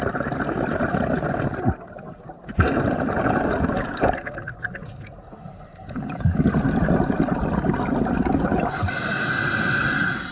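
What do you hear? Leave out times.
Scuba diver breathing through a regulator underwater.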